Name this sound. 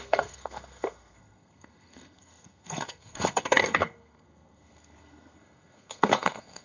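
wringer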